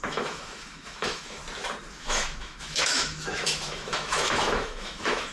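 ToughBuilt tool belt being handled as a small dual holster is clipped onto it: scattered clicks and rustling, the sharpest clicks about two and a half and three seconds in.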